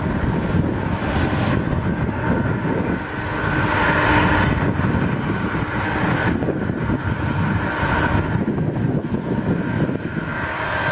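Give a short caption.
Boeing 737-8 MAX jet taking off: its CFM LEAP-1B turbofan engines at takeoff thrust give a loud, steady roar with a whining tone, rising and falling in waves as the jet rolls down the runway and climbs away.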